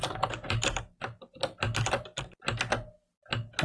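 Computer keyboard typing: a run of quick, uneven keystrokes with a brief pause a little after three seconds in.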